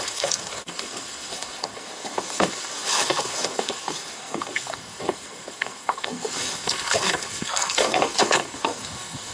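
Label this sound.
rowboat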